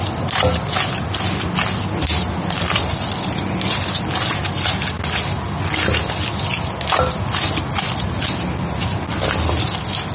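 A spatula stirring and pressing thick acuka paste of pepper and tomato paste with oil and ground walnuts in a glass bowl: quiet, irregular squelches with occasional taps of the spatula against the glass.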